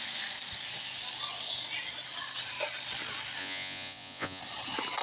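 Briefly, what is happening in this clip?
Steady hiss of a live broadcast's open-air background noise.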